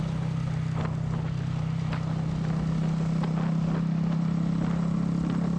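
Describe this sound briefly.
Motorcycle engine running steadily while under way, with road noise.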